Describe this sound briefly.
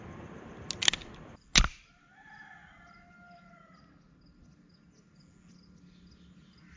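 Beretta M9 9mm pistol being dry-fired: about eight sharp metallic clicks at uneven intervals, from the hammer snapping down on an empty chamber and the action being worked.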